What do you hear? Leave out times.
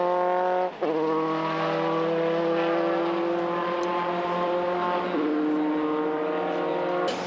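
Formula 3 racing car's four-cylinder engine at high revs, pulling through the gears.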